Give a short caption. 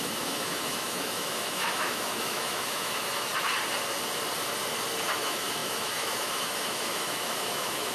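High-velocity dog grooming dryer blowing air through its hose and nozzle into a German Shepherd's coat: a steady rush of air with a faint high whistle in it.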